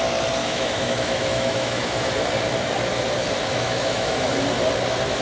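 A steady engine drone with a constant whine running through it, level throughout.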